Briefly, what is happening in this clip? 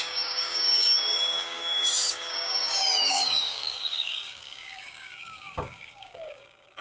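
Cordless angle grinder with an abrasive cutoff wheel running with a steady whine, deburring the cut end of a flexible drain-cleaning shaft. About five loud rasping bursts come each time the wheel is worked around the metal edge.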